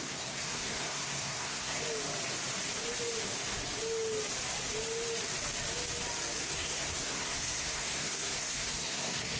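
Heavy rain falling on the walkway's sheet-metal canopy and paving, with water running off the rock face, making a steady hiss. Faint voices are heard behind it around the middle.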